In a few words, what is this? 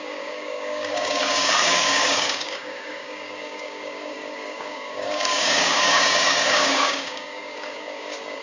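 sewing machine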